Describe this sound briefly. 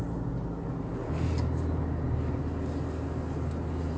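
Car engine and tyre noise heard from inside the cabin while driving, a steady low hum.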